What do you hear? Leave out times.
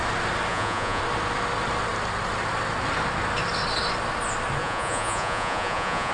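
Volvo EWR150E rail-road wheel excavator's diesel engine running steadily while it works, with a steady whine over the engine noise.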